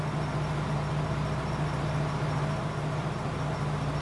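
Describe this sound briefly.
JR Kyushu KiHa 47 diesel railcar's engine idling steadily with an even, low hum.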